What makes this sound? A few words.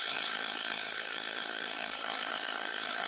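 TIG welding arc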